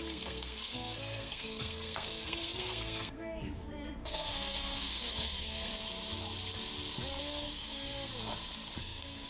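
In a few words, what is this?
chopping and frying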